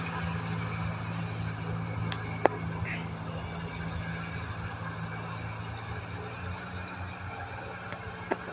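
1953 Ford Golden Jubilee tractor's four-cylinder engine running steadily, a low drone that slowly fades as the tractor pulls away, with a single sharp click about two and a half seconds in.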